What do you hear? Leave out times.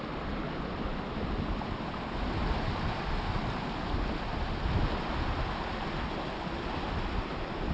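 Steady rushing noise of water, even and unbroken.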